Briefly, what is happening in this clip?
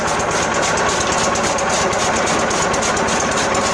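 Stationary diesel engine running steadily, belt-driving a flywheel chaff cutter that chops green fodder: a fast, even chugging with a steady hum over it.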